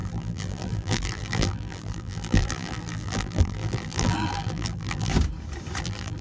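Clear plastic bag crinkling and rustling in irregular crackles as a gloved hand twists the bagged oil filter off a truck engine.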